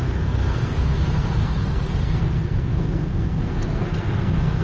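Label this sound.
road traffic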